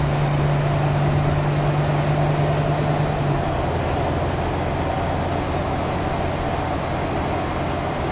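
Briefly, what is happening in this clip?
Scania K360UA articulated bus heard from inside the passenger cabin on the move: its five-cylinder diesel engine and road noise run steadily.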